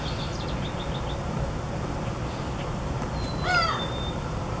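Outdoor birdsong: a run of short high chirps in the first second or so, then about three-quarters of the way through one short, louder bird call, over a steady low background hum.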